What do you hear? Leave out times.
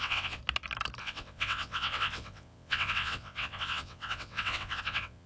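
Fast, continuous typing on an HK Gaming GK61 60% mechanical keyboard with Gateron Optical Yellow linear switches and YMDK keycaps.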